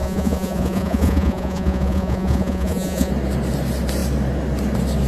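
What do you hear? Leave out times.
A steady low hum with faint, scattered scratchy ticks from a budgerigar moving and nibbling on a fabric-covered chest strewn with crumbled seed.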